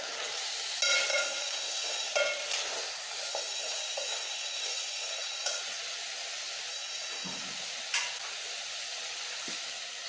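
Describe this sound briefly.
Beef sizzling as it fries in a metal pot while a spoon stirs and scrapes it.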